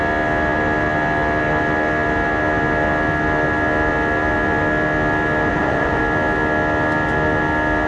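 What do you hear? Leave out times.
Airbus A320 turbofan engine running during the climb after takeoff, heard from inside the cabin next to the wing: a steady hum with several steady whining tones over a noisy rush.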